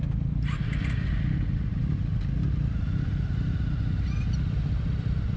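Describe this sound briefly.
Motorcycle engines idling and running at low speed close by, including the rider's own Honda CB-1.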